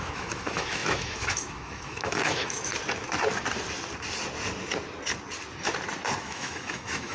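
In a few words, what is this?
cardboard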